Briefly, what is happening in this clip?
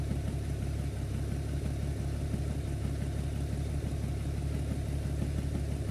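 An engine running steadily at an even idle, with no change in speed.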